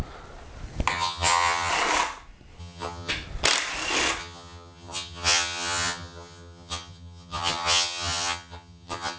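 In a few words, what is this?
air ratchet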